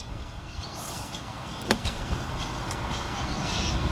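A golf club strikes the sand under the ball in a greenside bunker shot: one sharp crack about two seconds in. A low rumble grows louder after it, with faint chirps in the background.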